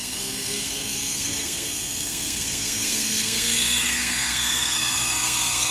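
Align T-Rex 550E electric RC helicopter's motor and main rotor giving a high-pitched whine that grows steadily louder as it lifts off the grass and climbs, its pitch shifting in the middle as the rotor speed changes.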